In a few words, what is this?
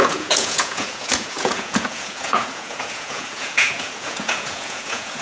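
paper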